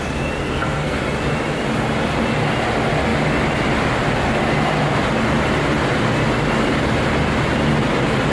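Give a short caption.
V/Line VLocity diesel multiple unit approaching, its diesel engines humming steadily and growing gradually louder as it nears.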